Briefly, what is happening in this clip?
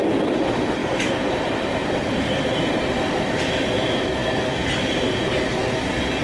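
Union Pacific freight train of tank cars rolling past: a steady rumble of steel wheels on rail with occasional sharp clicks over the rail joints, swelling a little now and then.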